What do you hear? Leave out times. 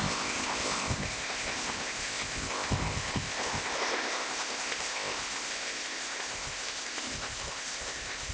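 Heavy typhoon rain falling steadily on garden foliage.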